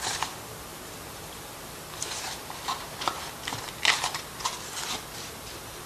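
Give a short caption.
A person chewing lemon pepper fries.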